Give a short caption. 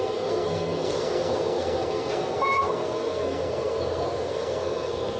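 Kone elevator car running, heard from inside the cab: a steady hum with a faint held whine.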